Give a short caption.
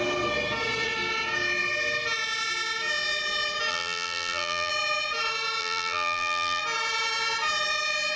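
Several German two-tone emergency sirens (Martinhorn) on fire engines sounding at once, each stepping back and forth between two pitches and overlapping one another.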